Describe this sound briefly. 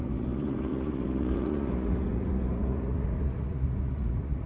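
A third-generation Ford Coyote 5.0 V8 swapped into an S197 Mustang, accelerating hard several times with its pitch climbing on each pull, over steady road noise. It is heard from inside a following car.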